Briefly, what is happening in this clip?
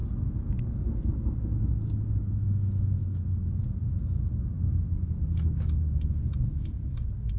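BMW M2's turbocharged straight-six cruising at a steady drone.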